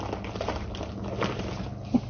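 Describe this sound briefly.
Plastic wrapping crinkling and rustling as hands rummage through a package of wax melts and pull out a bagged wax brick.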